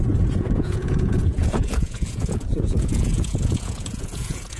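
A small boat's 15 hp outboard motor running underway, under heavy wind buffeting on the microphone that makes an uneven low rumble.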